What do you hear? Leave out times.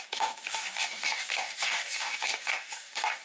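A utensil stirring and mashing a moist, crumbly mixture of crumbled rice cakes and tomato paste in a bowl: a quick, irregular run of scrapes and clicks against the bowl.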